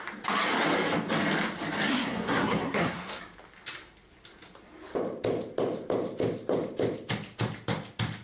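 Stones and rubble clattering as they are tossed about. From about five and a half seconds in, a fast, even run of sharp wooden knocks, about five a second, as the fresh limecrete floor is tamped down.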